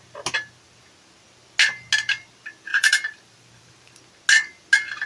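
Sharp metallic clinks, about seven in irregular succession with a short ring, the loudest near the end, as a screwdriver works at freeing a rusted, stuck part from a ceiling fan motor's stator.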